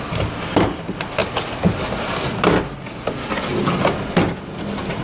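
Plastic interior trim panel of a Honda Odyssey being pried off, its retaining clips snapping loose: three sharp snaps with a few fainter clicks between.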